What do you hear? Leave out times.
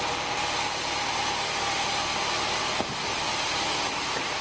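Sawmill band saw machinery running steadily without cutting, an even mechanical noise.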